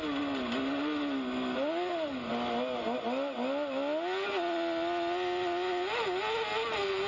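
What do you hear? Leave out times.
Kart cross buggy's engine running hard at high revs, its pitch rising and falling again and again with throttle and gear changes.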